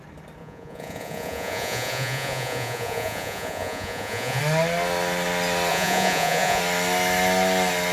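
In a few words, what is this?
chainsaw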